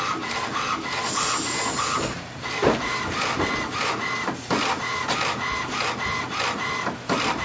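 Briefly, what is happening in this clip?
HP Envy 6155e inkjet printer printing its printhead alignment page: the print carriage shuttles back and forth in a run of short, repeated whirring whines, with clicks from the paper feed throughout.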